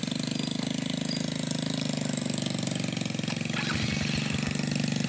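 Small single-cylinder motorcycle engine idling with a rapid, steady putter. About three and a half seconds in, a second motorcycle engine joins, lower and louder, as a dirt bike pulls up close.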